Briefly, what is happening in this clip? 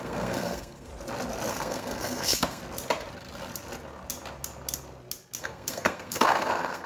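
Beyblade spinning tops whirring and clattering in a plastic stadium, with many sharp clicks as they strike each other and the walls.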